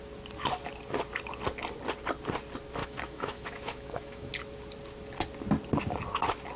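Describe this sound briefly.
Close-miked biting and chewing of whole black grapes: a dense, irregular run of crisp wet pops and squishes as the skins burst between the teeth, with a few louder sharp pops.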